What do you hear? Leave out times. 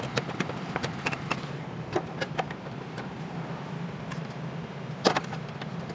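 Scattered light clicks and knocks as a car fender panel is handled and worked into place behind its mounting brackets.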